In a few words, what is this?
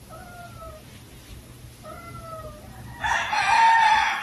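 rooster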